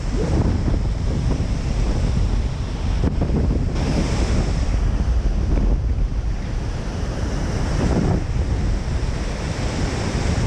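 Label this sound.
wind and surf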